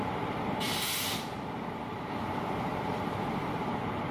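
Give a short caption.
WAP-4 electric locomotive running steadily as it creeps up to couple onto the train.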